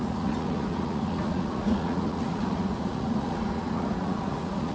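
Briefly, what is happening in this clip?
Steady ambient hum and rumble of a large open hall, with a few faint clicks.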